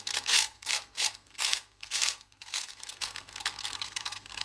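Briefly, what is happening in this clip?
Plastic layers of a V-Cube 7 Illusion (a 7x7x7 twisty puzzle cube) being turned quickly by hand.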